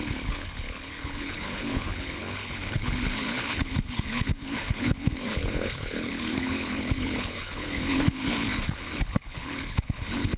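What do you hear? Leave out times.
Enduro dirt bike engine, heard close up from the bike, revving up and falling back again and again as it is ridden over a rough dirt trail, over a constant rushing noise.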